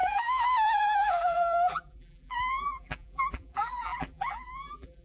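A man's high-pitched laugh: one long wavering squeal of about two seconds, then a string of short rising squeals.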